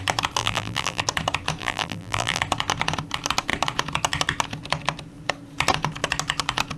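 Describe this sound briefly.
Typing on a handwired mechanical keyboard with a 3D-printed plate and XDA-profile keycaps: a sound test of rapid key clicks and clacks.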